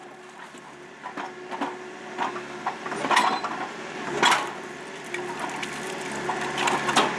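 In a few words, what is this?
hydraulic hammer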